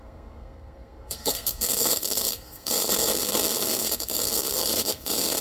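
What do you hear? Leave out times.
Electric arc welding on a broken gearbox actuator shaft: two long stretches of steady crackling hiss.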